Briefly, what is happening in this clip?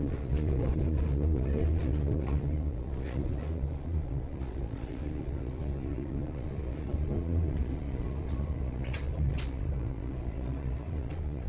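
Train running on the rails.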